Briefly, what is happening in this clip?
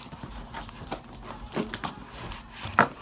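Cardboard shipping box being opened and handled by hand.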